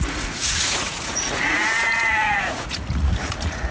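A single drawn-out farm-animal call about two seconds in, rising and then falling in pitch. Wind rumble and rustling on the microphone run under it.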